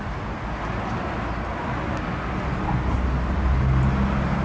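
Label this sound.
shrimp shells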